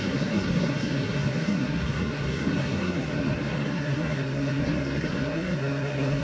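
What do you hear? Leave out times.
Diesel engines of single-drum road rollers and a motor grader running steadily at close range.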